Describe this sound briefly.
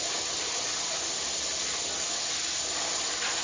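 A CNC plasma cutter's torch cutting through steel plate: a loud, steady hiss.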